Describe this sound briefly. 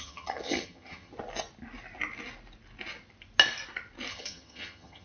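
Mouth-close chewing and crunching of frosted corn flakes soaked in strawberry milk, with a plastic spoon clinking and scraping against a glass bowl between bites.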